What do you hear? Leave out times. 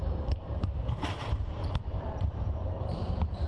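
Several basketballs bouncing on a hardwood court in a big hall, an irregular patter of knocks over a steady low hum of the hall.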